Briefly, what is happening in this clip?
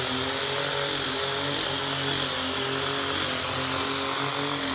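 Small turbocharged indirect-injection diesel engine of a pro-stock diesel garden pulling tractor (75 cubic inches or less, on about 50 lb of boost) running hard under load as it pulls the weight-transfer sled.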